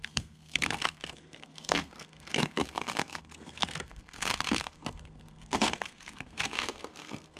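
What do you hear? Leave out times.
Red Tuck Tape being peeled and torn off a tractor's plastic cab roof: a run of irregular ripping and crinkling bursts.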